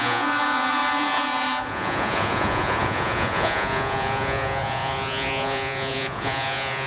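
Truck air horns sounding in long held blasts as trucks drive past. One blast lasts until about one and a half seconds in, followed by a rush of passing-truck noise, and a second long horn blast starts about three and a half seconds in.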